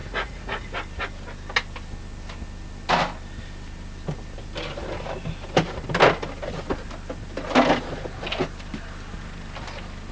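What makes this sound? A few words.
bee smoker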